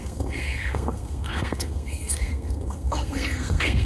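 Wind buffeting the microphone in a steady low rumble, with soft breathy whispering or sighing voice sounds a few times and a couple of faint clicks.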